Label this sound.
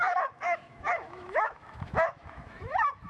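dog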